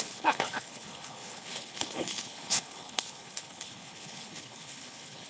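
Campfire under a spit-roasting whole hog crackling and sizzling steadily, with a couple of sharp pops a little past three seconds in.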